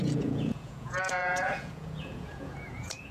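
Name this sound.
scissors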